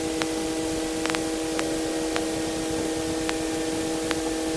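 A steady electrical hum made of several steady tones over an even hiss, with scattered faint clicks at uneven intervals.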